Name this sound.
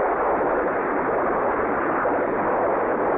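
gunfire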